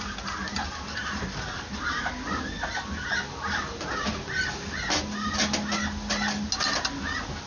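A few sharp metallic clicks and taps from about four and a half to six and a half seconds in, as small nuts and bolts are handled and fitted to the aluminium casing of a homemade gas turbine. Throughout, there is a continuous background of faint clucking-like chatter.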